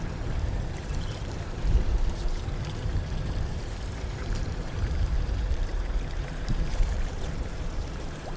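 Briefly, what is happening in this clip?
Wind buffeting the microphone in an uneven low rush, with choppy river water lapping against the hull of a small fishing boat.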